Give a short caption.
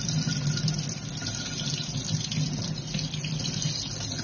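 Tap water running into a stainless steel sink while raw chicken pieces are rinsed and rubbed by hand under it. Steady running water with scattered splashes and small knocks.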